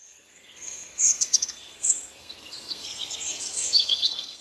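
Birds chirping and whistling, several high, short calls overlapping over a faint outdoor background, fading in at the start and dying away at the end.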